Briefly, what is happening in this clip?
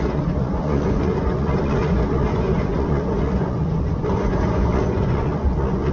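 Shay geared steam locomotive No. 4 and its train running along the track, heard from close behind the tender: a steady, loud mix of locomotive working noise and the train rolling on the rails.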